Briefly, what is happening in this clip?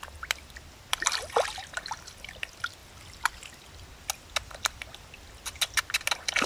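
Fish taking floating bread at the water surface: scattered clusters of small splashes and sucking, dripping water sounds.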